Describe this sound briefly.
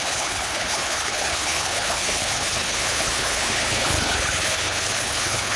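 Water rushing and swirling in a whirlpool vortex as it drains down a hole, a steady gush.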